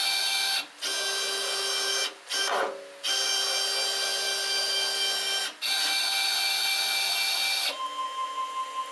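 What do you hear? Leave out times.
3040 hobby CNC mill's stepper-driven axes traversing in an air-cutting test run with no cutter or stock: a steady multi-tone whine, cut by a few brief pauses between moves.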